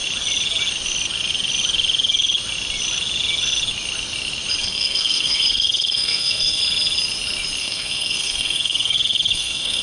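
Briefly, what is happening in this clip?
Night chorus of crickets and bush crickets: a steady high trill.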